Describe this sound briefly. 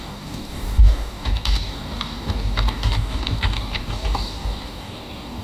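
Typing on a computer keyboard.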